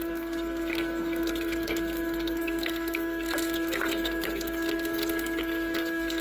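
Magic Chef MCIM22ST portable countertop ice maker humming steadily while it fills its ice tray with water, with water trickling and dripping and a few faint ticks.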